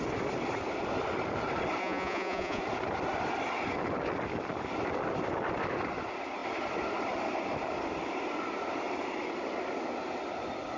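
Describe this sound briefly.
A Bombardier Traxx electric locomotive and a long freight train of car-transporter wagons running past close by.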